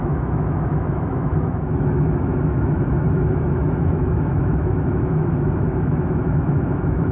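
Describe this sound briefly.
Steady cabin noise of a Boeing 737 MAX 8 at cruise: a constant deep rush of airflow and engine drone, heard from a window seat beside the CFM LEAP-1B engine. Its tone shifts slightly a few times.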